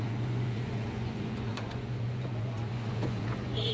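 Street sound dominated by a steady low hum of a running vehicle engine, with two faint clicks. A steady higher-pitched tone starts just before the end.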